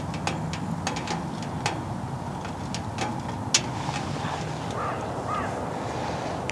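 Wood fire crackling inside a Winnerwell Nomad stainless steel tent stove on its first burn, its air control fully open: irregular sharp crackles and pops over a low, steady hiss of burning.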